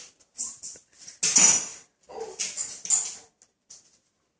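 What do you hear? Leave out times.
A cat chasing and pouncing at a feather bird toy swung on a wire across a vinyl floor: irregular rustles, scuffs and scrabbles.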